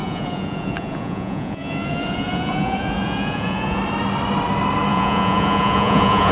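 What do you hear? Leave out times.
Newag Impuls 2 electric multiple unit approaching.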